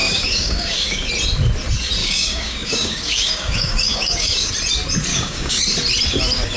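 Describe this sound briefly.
A dense, continuous chorus of many small animals chirping and squeaking, short high calls overlapping without a break, with an uneven low rumble and a few thumps underneath.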